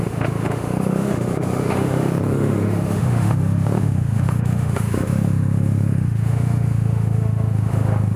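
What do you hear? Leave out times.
Motorcycle engine running steadily while riding at road speed, its pitch rising and falling a little with the throttle. Occasional rattles come through along the way.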